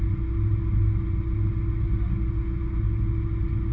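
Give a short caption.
Race car engine idling steadily, heard from inside the stripped cabin as a low, even hum.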